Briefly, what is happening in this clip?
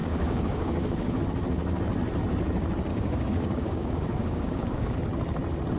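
Helicopter rotor and engine noise heard from inside a doors-off cabin: a loud, steady drone.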